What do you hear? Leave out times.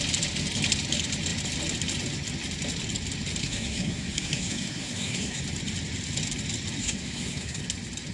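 Small hail and rain pelting an asphalt-shingle roof.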